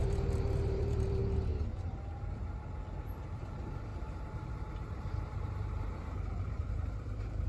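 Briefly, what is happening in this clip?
Fire trucks' diesel engines in a slow convoy.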